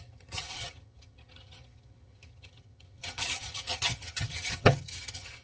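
Hot-wire-cut white foam wing cores rubbing and scraping against each other and against the hands as they are handled. There are a couple of short scrapes at first, then a denser run of scraping in the second half that ends with a thump.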